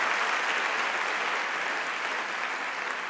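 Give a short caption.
Audience applauding.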